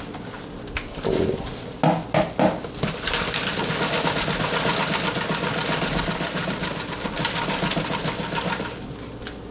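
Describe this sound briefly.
Live crickets shaken out of a cardboard shipping box into a plastic tub of shredded paper: a few knocks as the box is tapped.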